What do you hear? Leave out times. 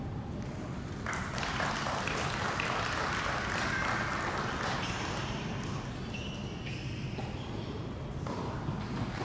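Tennis ball struck and bounced on an indoor hard court during a point.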